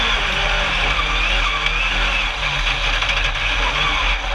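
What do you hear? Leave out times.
Onboard an Alumicraft single-seat Class 10 off-road race buggy at speed on sand: the engine runs hard, its note rising and falling several times under a loud, steady rush of wind, tyre and chassis noise.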